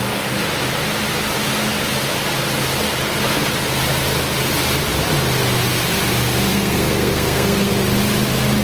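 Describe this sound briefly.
Whitewater rapids rushing steadily.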